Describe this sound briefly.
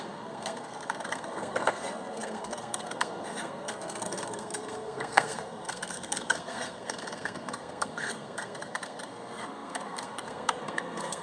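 Scissors cutting a circle out of coloured paper: a long run of short snips with the paper rustling as the sheet is turned.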